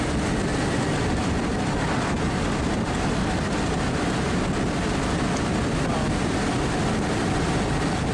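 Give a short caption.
Wind rushing over an open convertible and buffeting the microphone, with the 1955 Ford Thunderbird's V8 running steadily underneath at highway cruising speed.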